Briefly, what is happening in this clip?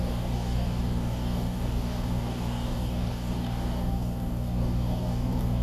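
Hot air rework station blowing on a circuit board.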